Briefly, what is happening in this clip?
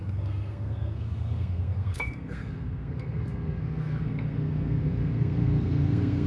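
A few light metallic clinks.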